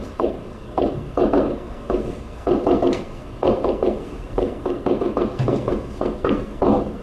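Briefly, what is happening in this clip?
A pen or stylus writing by hand on a hard writing surface: a quick, uneven run of short taps and strokes in small clusters as a few words are written out.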